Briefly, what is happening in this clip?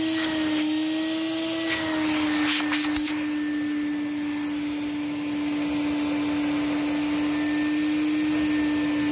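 Quantum QX 8002 water-filtration upright vacuum running steadily with a pitched motor hum, drawing through its hose.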